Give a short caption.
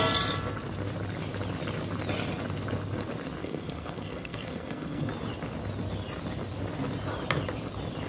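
A metal spoon stirs and scrapes around an aluminium wok of chicken simmering in thick coconut-milk sauce, over a steady bubbling hiss. It clinks against the pan now and then.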